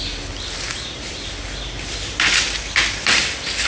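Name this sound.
footsteps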